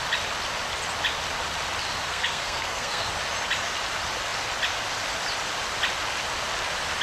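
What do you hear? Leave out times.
Steady hiss of running water or rain.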